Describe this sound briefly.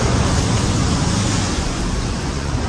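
A riverboat's engine drones steadily.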